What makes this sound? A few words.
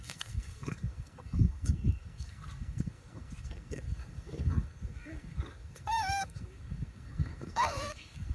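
monkey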